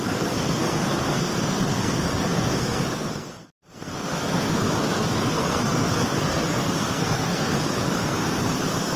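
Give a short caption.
Fast-flowing stream rushing over rocks: a loud, steady rush of water.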